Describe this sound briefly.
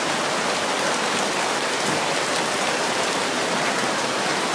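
Steady rain falling: an even hiss with a few faint, scattered drop ticks.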